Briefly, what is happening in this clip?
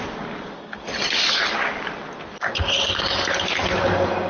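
Loose roofing gravel being raked with a metal rake.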